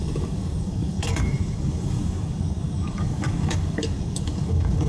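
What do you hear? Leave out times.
Scattered sharp clicks and knocks.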